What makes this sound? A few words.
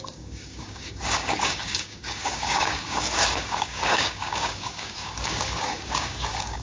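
wet sand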